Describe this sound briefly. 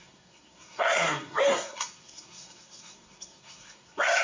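A dog barking repeatedly.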